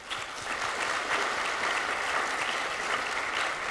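Audience applauding, the clapping swelling in the first half second and then holding steady.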